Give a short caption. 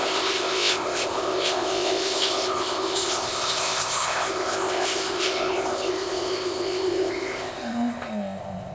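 Vacuum cleaner switching on and running steadily with a loud hiss and hum while its hose sucks dirt out of a Roomba robot vacuum.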